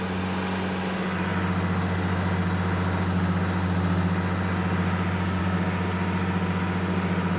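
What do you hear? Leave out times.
The 49-horsepower Yanmar engine of a Cooks AC-36 band sawmill runs steadily while the band blade saws through a log. The engine note shifts slightly a few times as the load changes.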